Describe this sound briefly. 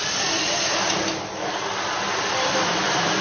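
Industrial sewing machine running as fabric is fed under the needle, over steady background noise.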